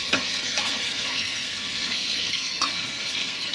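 Marinated chicken steaks sizzling steadily in butter and oil in a frying pan, their second side now cooking after being turned. Two light clicks come through the sizzle, about half a second in and again a couple of seconds later.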